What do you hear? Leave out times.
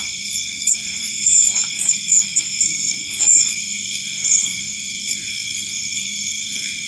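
Otters giving short, very high chirps that slide down in pitch, in quick runs, over a steady chorus of night insects.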